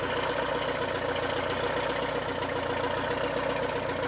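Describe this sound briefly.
GMC Scenicruiser bus's diesel engine idling steadily with its rear engine compartment open, a slow, regular throb in the low rumble.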